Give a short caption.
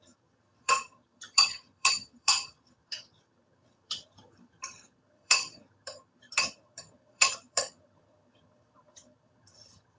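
Metal spoon clinking against a ceramic cereal bowl while eating cornflakes with milk.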